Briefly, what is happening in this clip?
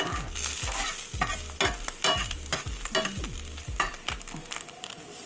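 Spatula scraping and knocking against a stainless steel frying pan while garlic cloves fry in hot oil with a light sizzle.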